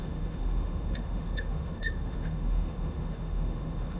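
Marker writing on a glass lightboard: a few faint, short squeaks and ticks between about one and two seconds in, over a low, steady room hum.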